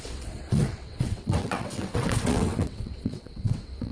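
Irregular thumps and rustles close to the microphone, the sound of a handheld phone being moved about and covered.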